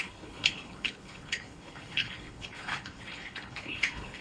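Close-up eating sounds from a plate of boiled crawfish: chewing mixed with an irregular scatter of sharp clicks and crackles as crawfish shells are handled and picked through.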